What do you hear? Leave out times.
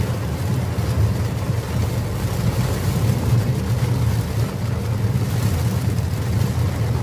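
Car driving through floodwater in heavy rain, heard from inside the cabin: a steady low rumble and rush of water and rain.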